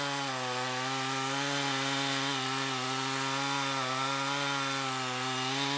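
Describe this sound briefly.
Husqvarna 450 two-stroke gas chainsaw held at full throttle while cutting through a log, its engine pitch steady and high under load.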